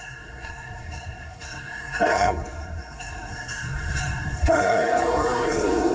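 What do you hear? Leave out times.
Great Lakes Central diesel locomotive's multi-chime air horn sounding its grade-crossing warning.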